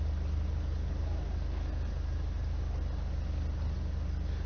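Kent 28 Launch motorboat's engine running with a steady low drone at slow manoeuvring speed while the boat is brought in to moor.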